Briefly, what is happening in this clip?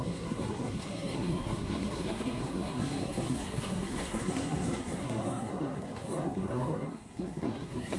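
Chime steam whistle of Prairie Dog Central #3, an 1882 4-4-0 steam locomotive, blowing the level-crossing signal, several notes sounding together: two long blasts, a short one and a final long one.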